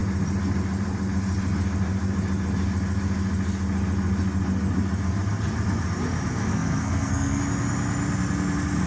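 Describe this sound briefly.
Diesel multiple unit's engine running, heard from inside the passenger car. The engine note.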